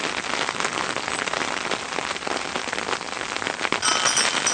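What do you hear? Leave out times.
Graupel (snow pellets) falling thickly onto gravel ground, a dense crackling hiss of countless small ticks.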